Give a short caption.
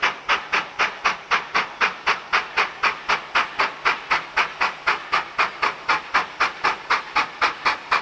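Steam locomotive working steadily toward the listener.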